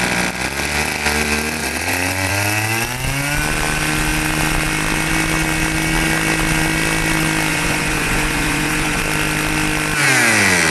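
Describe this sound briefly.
A Ryobi two-stroke brush cutter engine idles.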